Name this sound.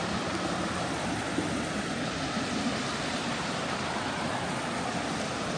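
waterfall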